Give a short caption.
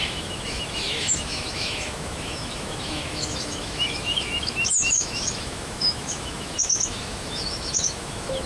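Small songbirds singing and chirping in an evening chorus.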